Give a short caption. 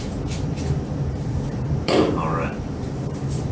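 Steady low hum of an airbrush air compressor running, with scattered small clicks and knocks of paint bottles being opened and handled.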